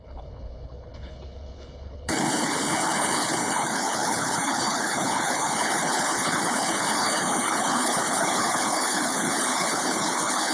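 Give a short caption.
Railway snow blower running flat out, blasting snow off the track.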